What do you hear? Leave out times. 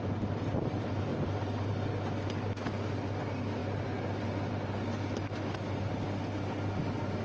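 Automatic soap packing machine running.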